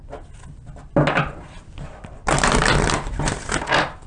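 Tarot deck being shuffled by hand: a short burst of cards about a second in, then a dense run of rapid card flicks lasting over a second near the end.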